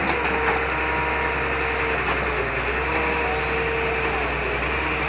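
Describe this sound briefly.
Barge-mounted excavator's diesel engine running steadily under working load while the long-reach bucket digs mud from the riverbed, with a faint whine that wavers slightly in pitch.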